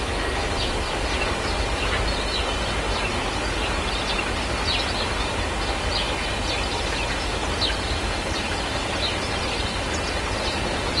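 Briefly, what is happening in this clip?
Small birds chirping on and off over faint outdoor background.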